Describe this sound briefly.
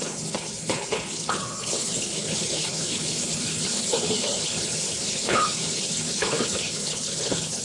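Onion and garlic frying in a hot pot, a steady loud sizzle, with a utensil scraping and knocking against the pot now and then as they are stirred.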